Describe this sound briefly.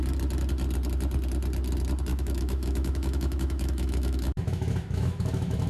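Honda four-cylinder engines with locked VTEC, two in turn. First, a turbocharged D16 in a Civic hatchback runs with a steady low drone.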